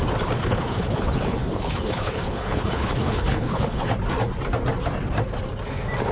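Custom Club Car golf cart driving fast over gravel and dirt: a loud, steady rush of wind on the microphone and tyre noise, with frequent short crackles from the gravel.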